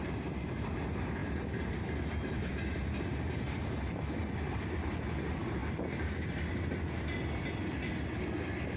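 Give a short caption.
Freight train wagons rolling steadily past close by: an unbroken rumble with the clickety-clack of steel wheels over the rails.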